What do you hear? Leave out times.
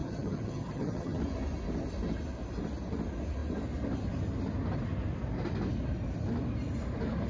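Freight cars of a CSX train passing at speed over a road crossing: a steady rumble and clatter of steel wheels on the rails.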